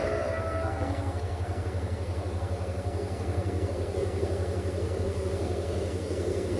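An engine idling with a steady, evenly pulsing low throb.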